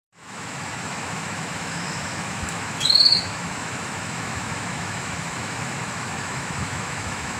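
A single short, high chirp from a canary about two and a half seconds in, over a steady background hiss.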